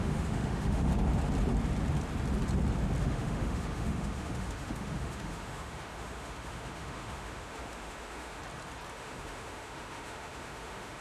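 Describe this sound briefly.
Steady rain with a long roll of thunder.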